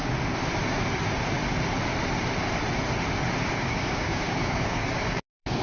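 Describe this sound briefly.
River Clyde waterfall in spate after heavy rain, a steady, even rush of heavy white water.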